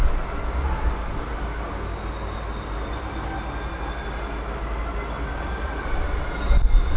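Canon MP237 inkjet printer running a print-head cleaning cycle: a low mechanical rumble and whir, loud at first, quieter through the middle, and loud again about five and a half seconds in.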